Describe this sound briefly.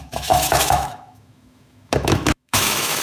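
Kitchen handling sounds in stops and starts.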